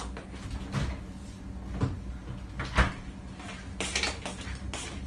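Scattered light knocks and clicks of kitchen things being handled on a countertop while a plastic bottle of cold water is brought over to pour into the blender jug.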